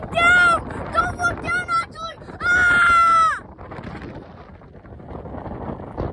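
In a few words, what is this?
singing voice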